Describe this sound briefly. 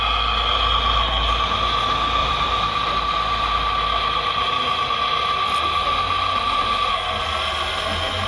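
Hydraulic pump of a scale RC excavator running with a steady high whine as its sorting grab works and closes on a rock.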